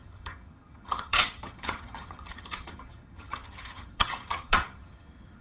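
Irregular light taps, clicks and rustles of sealed trading-card boxes and packs being handled, picked up and set down.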